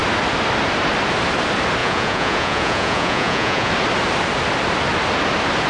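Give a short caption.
Loud, steady hiss of static with no other sound in it, the noise floor of a silent home-movie film transfer.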